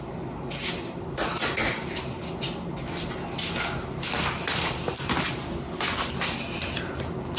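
Scattered small clicks, taps and knocks of parts and tools being handled, over a steady low hum.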